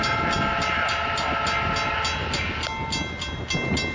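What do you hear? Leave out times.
Diesel freight locomotive's multi-chime air horn sounding a series of blasts, mostly long ones with a couple of shorter ones, over the low rumble of the locomotive and train.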